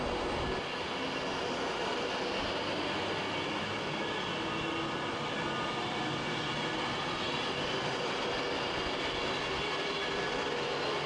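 Class 390 Pendolino electric train running past the platform: a steady, loud rush of wheels on rail, with faint high steady tones over it.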